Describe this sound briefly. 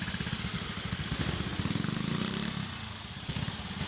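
Vintage trials motorcycle engines running at low, uneven revs as riders pick through a trials section, with two brief dips in the sound.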